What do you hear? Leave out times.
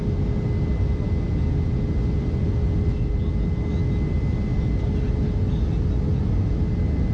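Jet airliner cabin noise from a seat beside the wing: the turbofan engine and the airflow make a steady low rush, with a steady hum over it.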